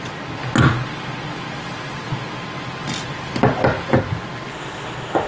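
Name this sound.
screwdriver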